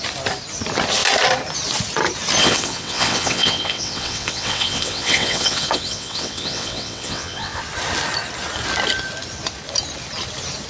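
Hammer striking nails into bamboo fence poles: a few irregular knocks, the loudest about one and a half and three and a half seconds in. Birds chirp in the background, more often in the second half.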